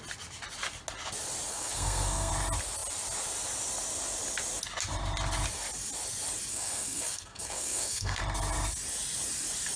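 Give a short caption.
Airbrush spraying black paint with a steady hiss of air and paint, breaking off briefly a few times.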